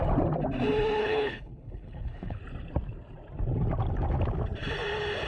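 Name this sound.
scuba regulator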